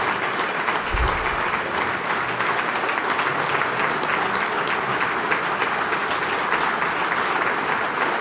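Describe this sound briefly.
Audience applauding.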